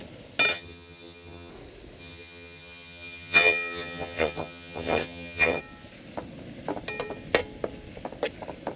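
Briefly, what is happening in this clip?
Chopped onions and green chillies sizzling in hot oil in a metal kadai.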